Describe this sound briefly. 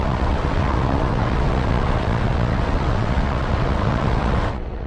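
Steady driving noise from a moving car: tyre rumble and wind.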